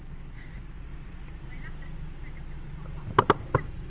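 Steady low hum inside a car cabin with its climate control running, then three short sharp clicks close together about three and a half seconds in.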